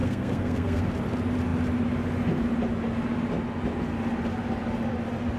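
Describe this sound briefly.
Train of blue 12-series passenger coaches hauled by an ED75 electric locomotive, rolling slowly through a station with a steady rumble and hum.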